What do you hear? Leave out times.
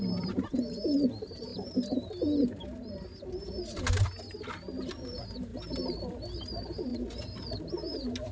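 Pigeon squabs begging while being fed by the adult.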